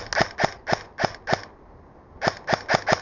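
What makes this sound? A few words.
airsoft gun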